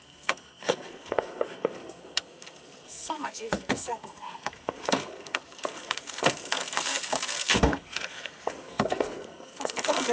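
A hand blade scraping and prying debris out of the joint along a fiberglass boat hull, with many short cracks and knocks as pieces break away and a denser stretch of scraping a few seconds before the end.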